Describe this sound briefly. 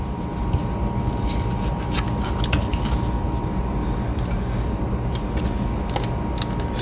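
Foil wrapper of a Pokémon Sword & Shield booster pack being torn open and crinkled by hand.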